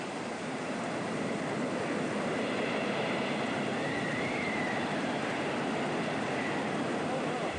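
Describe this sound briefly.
Hurricane-force wind blowing steadily, with a thin whistle that wavers in pitch, the sound of wind through wires and structures.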